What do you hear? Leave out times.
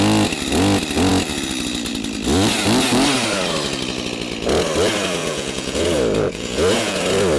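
Two-stroke Stihl chainsaw.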